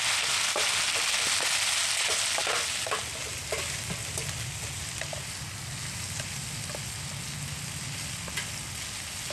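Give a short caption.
Bacon and sliced mushrooms sizzling in a frying pan over a small wood-fired stove, with scattered clicks and scrapes of a wooden spatula stirring.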